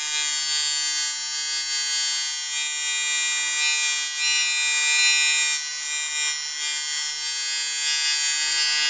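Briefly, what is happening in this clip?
TIG welding arc buzzing steadily and high-pitched as filler rod is fed into the aluminium cylinder head of a Volkswagen 1.9 diesel. The weld is filling a crack ground out at the prechamber.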